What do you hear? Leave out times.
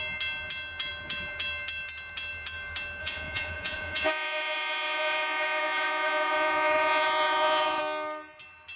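Diesel freight locomotive's fouled air horn sounding a series of blasts, mostly long with a short one between. In places the chord buzzes and sputters instead of holding a clean tone.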